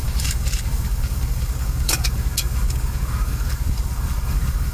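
Car engine idling heard from inside the stopped vehicle: a steady low rumble. Two sharp clicks come about two seconds in, half a second apart.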